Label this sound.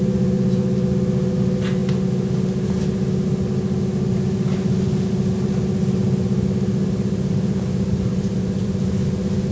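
music drone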